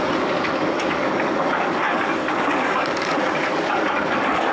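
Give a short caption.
Heavy diesel demolition equipment running steadily, with bursts of rubble and scrap clattering and crashing as an excavator works the debris pile.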